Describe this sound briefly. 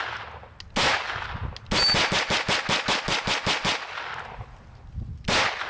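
Kel-Tec Sub2000 Gen 2 9mm carbine firing semi-automatic.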